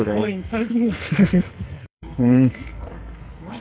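People's voices talking close to the microphone, with crickets chirping faintly behind them. The sound cuts out for a moment about two seconds in.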